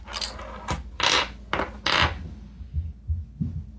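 Plastic fountain pen and its cap being handled and set down on a wooden desk: a string of light knocks and clicks, the loudest a little over a second in and about two seconds in, with a few soft thumps near the end.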